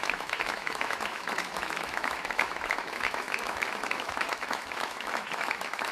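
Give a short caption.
Audience applauding steadily.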